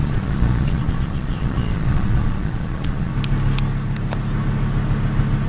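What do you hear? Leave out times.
Motor vehicle engine idling steadily as a low hum.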